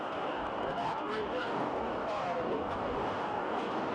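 Indistinct voices talking under a loud, steady background noise.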